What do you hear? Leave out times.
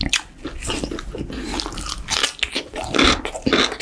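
Close-miked chewing of a full mouthful of food, with a continuous run of crunching and wet mouth sounds.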